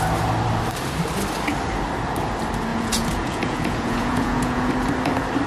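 Light glass clicks and taps as a small glass jar of tannin powder is tipped against the rim of a glass bottle and the powder is shaken into the water, over a steady background hiss.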